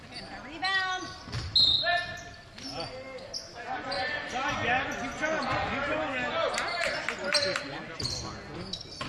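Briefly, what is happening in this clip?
Basketball game in a hardwood-floored gym: a ball bouncing on the floor over and over, with scattered voices of players and spectators calling out.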